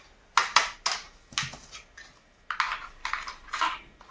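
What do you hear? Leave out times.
Plastic toy hammer and toy tools tapping and clicking against a plastic toy auto-rickshaw: sharp, irregular taps in short clusters.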